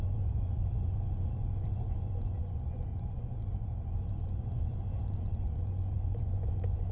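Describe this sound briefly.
Fire-department paging tones over a two-way radio.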